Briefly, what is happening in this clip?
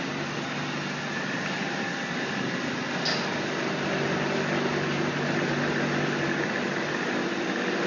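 Large industrial thermoforming (vacuum-forming) machine running through its cycle, moving its clamp frame and platen.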